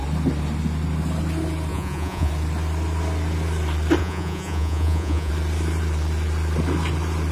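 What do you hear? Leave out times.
Sumitomo hydraulic excavator's diesel engine running steadily as it digs.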